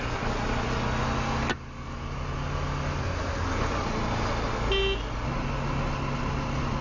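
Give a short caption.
Bajaj Dominar 400 single-cylinder motorcycle engine running steadily on the move, with wind and road noise on the microphone.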